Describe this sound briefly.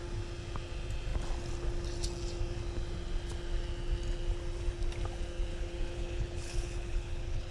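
Steady rush of fast, muddy creek water around the wader's legs, with heavy wind rumble on the microphone and a faint steady hum underneath.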